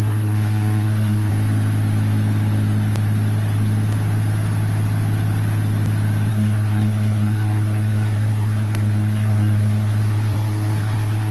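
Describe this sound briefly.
New Holland Clayson 1545 combine harvester's engine running steadily as the tracked machine drives, a loud, even, low drone throughout.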